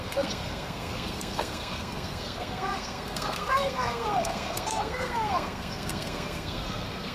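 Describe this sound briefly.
Giant panda crunching bamboo stalks, a series of short, irregular cracking clicks as it chews.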